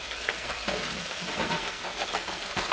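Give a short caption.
Diced ham and potatoes frying in a large pot.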